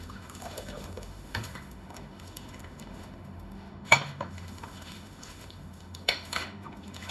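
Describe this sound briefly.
Pig's blood mixture being poured and ladled from a glass bowl, with a metal ladle clinking against the glass several times.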